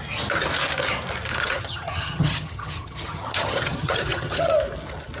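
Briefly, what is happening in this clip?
Slotted metal spoon clinking and scraping against a wok and a stainless mesh strainer as fried crab claws are scooped out.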